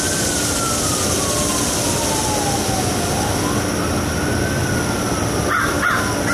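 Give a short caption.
An emergency siren wailing faintly, its pitch rising quickly and falling slowly, over and over.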